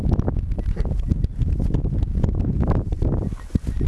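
Strong wind buffeting the camera's microphone on an exposed hillside: a loud, uneven rumble that flutters rapidly.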